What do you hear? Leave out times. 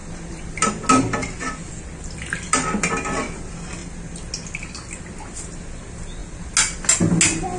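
Metal perforated skimmer clinking and scraping against a wire-mesh strainer of fried shredded potato held over a wok, pressing and tapping out the oil. The clinks are irregular.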